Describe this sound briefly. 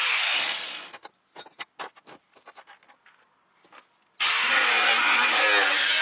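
Power grinding wheel grinding the steel edge of an old woodworking blade, a dense rasping noise.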